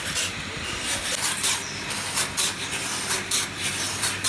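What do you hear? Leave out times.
Belt-driven lathe running steadily while brass connector parts are worked in it, with frequent irregular sharp metallic clicks and clinks over the hum.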